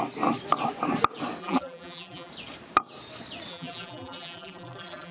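Stone rolling pin grinding garlic on a flat stone slab (shil-nora and pata): rhythmic rasping strokes for about two seconds, ending in a couple of knocks. After that it is quieter, with birds chirping and one sharp knock of stone about two and a half seconds in.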